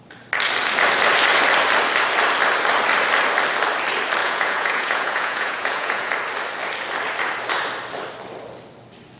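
Audience applauding. The applause starts suddenly about half a second in, holds steady, then dies away near the end.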